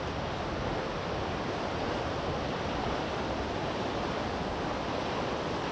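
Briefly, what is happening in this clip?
Steady rushing of a fast-flowing mountain river's whitewater.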